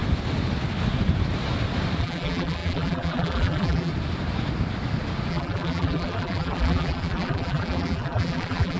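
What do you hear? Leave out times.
Steady road and wind noise from a moving pickup truck, heard from a camera strapped in the open truck bed: tyre rumble and wind rushing over the microphone, with no change in level.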